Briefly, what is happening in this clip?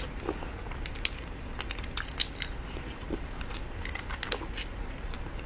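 Close-miked eating of soft braised beef bone marrow: wet mouth clicks and smacks, with a metal spoon clicking and scraping inside the marrow bones.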